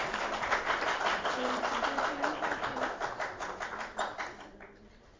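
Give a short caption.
Audience applauding.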